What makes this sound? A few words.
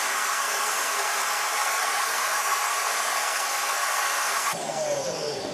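table saw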